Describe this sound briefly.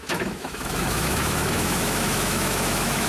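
Tractor engine running steadily.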